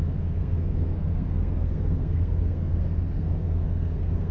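Steady low engine drone of a large river passenger ship under way, heard from inside on its hammock deck.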